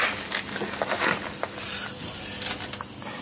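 Handling and movement noise: scattered light clicks and rustles, the sharpest just after the start and fainter ones over the next second or two.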